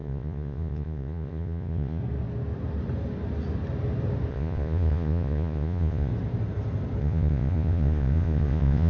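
Road traffic on a city street: the low rumble of a motor vehicle's engine nearby, growing louder toward the end.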